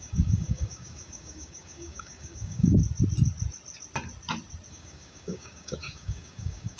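Light metallic clicks and a few dull knocks from hands fitting small steel parts and ball bearings into a bicycle freewheel. A cricket chirps steadily throughout.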